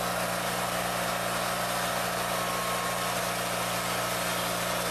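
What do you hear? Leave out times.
Portable band sawmill engine idling.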